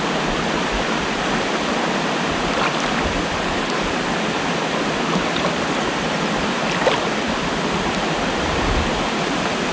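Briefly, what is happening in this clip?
Steady rushing of running water, with a few faint clicks.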